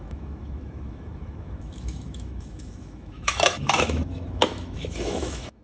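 Metal spoon clinking and scraping against stainless steel lunch containers as sauce is spooned in: a few faint taps, then a louder run of clinks and scrapes in the second half that cuts off abruptly near the end, over a low steady rumble.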